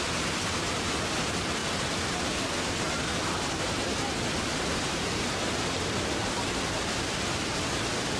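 Steady rushing of water from cascades and a river, an even noise with no breaks.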